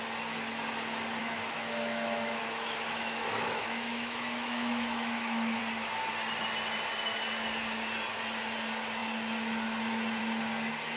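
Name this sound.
motor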